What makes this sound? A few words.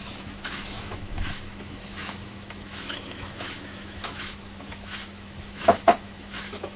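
pet brush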